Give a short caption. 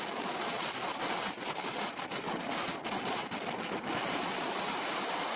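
Wind rushing over the camera microphone on a moving Honda PCX 125 scooter, a steady loud noise that covers the ride's other sounds.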